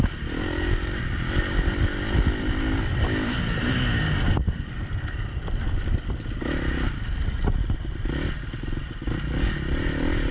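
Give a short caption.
Motocross dirt bike engine under way, its pitch repeatedly rising and falling as the throttle is opened and closed.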